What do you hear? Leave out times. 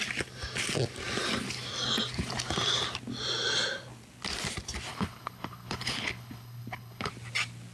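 Close handling of plastic DVD cases and their packaging: irregular clicks, taps, rustling and crinkling.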